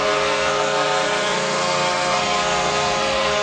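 Ice-hockey arena goal horn sounding one long, steady blast over crowd noise, signalling a home-team goal.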